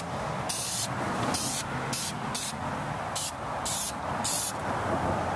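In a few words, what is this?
spray can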